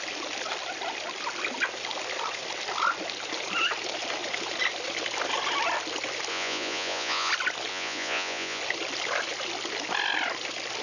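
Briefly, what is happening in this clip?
Garden fountain's stream of water splashing steadily into its basin, with an Amazon parrot's short chirping calls scattered over it as the bird bathes in the spray.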